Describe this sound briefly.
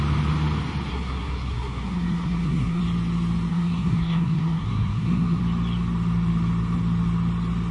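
Kubota tractor's diesel engine running under load while pulling a rotavator through a wet paddy, a steady hum whose pitch shifts a few times.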